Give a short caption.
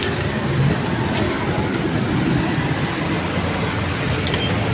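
Steady street traffic noise, an even low rumble with a few faint clicks.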